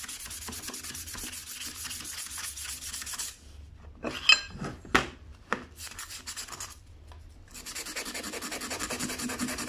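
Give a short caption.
A rusty steel hand plane blade being sanded by hand with a small piece of abrasive paper: long runs of rapid scraping strokes of grit on metal, stopping and starting several times.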